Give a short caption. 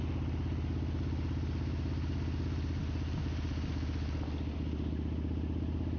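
Harley-Davidson V-twin motorcycle engine running at a low, steady riding pace, its deep drone changing pitch a few times as the speed shifts. Tyres hiss on the wet road underneath.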